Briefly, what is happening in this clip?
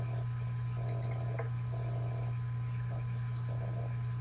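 Steady low electrical hum with a thin steady whine above it, and a few faint short clicks.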